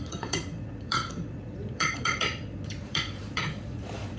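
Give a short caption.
Metal spoon and fork clinking and scraping on a plate while eating: a dozen or so separate sharp clinks.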